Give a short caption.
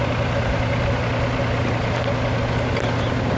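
A car engine idling steadily.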